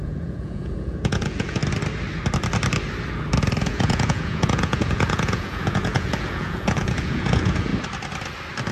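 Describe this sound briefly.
Machine guns firing blanks.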